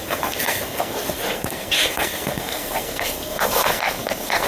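A Labrador retriever mother and her puppy play-wrestling on a mat: scattered soft scuffles, clicks and mouthing sounds, growing busier near the end.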